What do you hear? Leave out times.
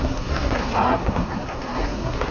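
Wind buffeting the rider-mounted microphone, mixed with a mountain bike's tyres rumbling over a dirt singletrack on a fast, flowing descent.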